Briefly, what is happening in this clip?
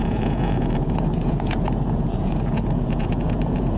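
Steady cabin noise of an Airbus A330-300 with GE CF6 engines at high altitude early in its descent: a loud, even drone of the engines and the airflow past the fuselage, heard inside the cabin at a window seat, with a few light clicks over it.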